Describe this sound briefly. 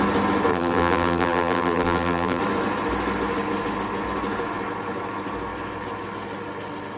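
Bench drill press motor switching on and running steadily with a fixed-pitch hum, its bit drilling into a plywood table.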